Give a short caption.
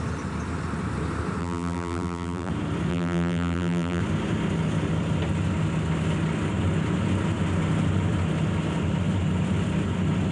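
Cabin noise inside a moving intercity bus: the diesel engine's steady drone under road noise.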